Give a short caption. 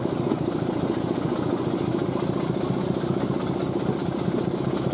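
Diesel multiple unit running along the line, heard from a window on board: a steady engine drone and rumble of wheels on the rails.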